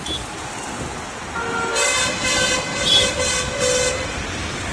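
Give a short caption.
Steady road traffic noise.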